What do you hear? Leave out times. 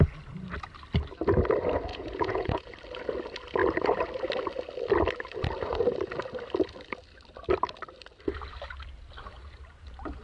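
Water splashing and gurgling around a small wooden outrigger canoe.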